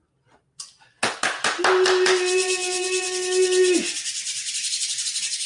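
Rubbing and scraping noise close to the microphone. It opens with a rapid run of clicks, and a steady held tone sounds over it for about two seconds before falling in pitch as it ends.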